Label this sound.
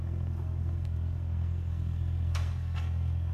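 excavator engine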